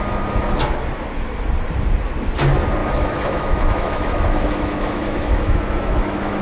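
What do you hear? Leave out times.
Tyre changer at work on a tyre and alloy wheel: sharp clicks and knocks of metal on metal.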